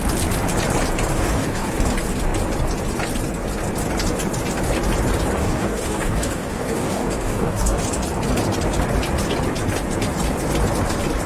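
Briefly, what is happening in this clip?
Steady rain falling, a dense patter of drops.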